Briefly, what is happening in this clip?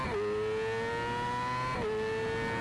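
Sportbike engine accelerating through the gears.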